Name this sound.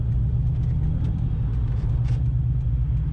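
car engine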